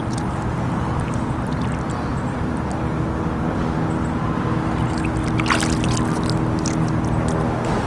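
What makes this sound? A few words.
trolling motor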